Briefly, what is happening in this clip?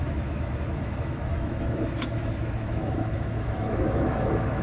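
A car driving along a road.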